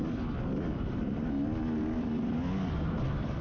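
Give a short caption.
Yamaha motocross bike's engine heard from on board, loud and continuous, its pitch repeatedly climbing and dropping as the rider works the throttle and gears around the track.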